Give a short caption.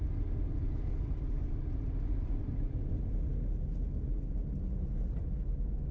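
Jeep driving along a paved road: steady low rumble of engine and tyres that holds even throughout.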